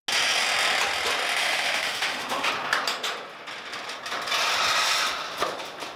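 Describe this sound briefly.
Sectional garage door moving on its tracks: a loud, steady rattling noise that starts suddenly.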